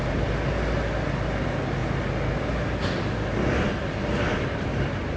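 Steady workshop background noise, a hiss and hum like fans running, with a few faint short handling sounds in the second half as grease is packed by finger into a control-arm bush.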